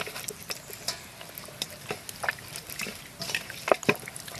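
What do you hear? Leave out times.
Wet squelching and slapping as hands rub marinade into a whole raw chicken in a stainless steel bowl, in short irregular smacks.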